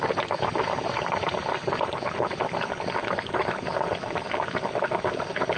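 Thick coconut milk boiling hard in a large pot around pinangat taro-leaf bundles: a dense, fast crackle of bubbling and popping.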